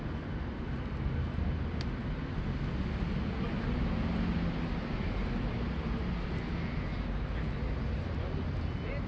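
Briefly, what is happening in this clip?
Street ambience of steady traffic noise and indistinct voices of passersby.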